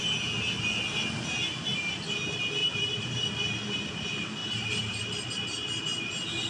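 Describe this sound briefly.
Vehicle horns held down in a continuous celebratory honking chorus over the engine rumble of a passing convoy of ATVs, motorbikes and cars.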